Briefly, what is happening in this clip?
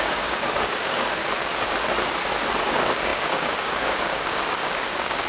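Steady, even hiss of outdoor background noise, with no clear bird calls or distinct events standing out.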